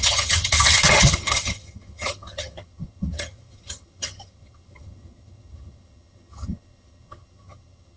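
A foil trading-card pack being torn open, crinkling loudly for about two seconds, then a string of faint clicks and taps as the cards inside are handled and slid apart.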